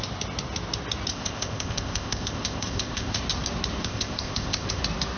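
GE B36-7 diesel locomotive with a loaded side dump car rolling slowly past: a steady low engine rumble with a rapid, even clicking about eight times a second.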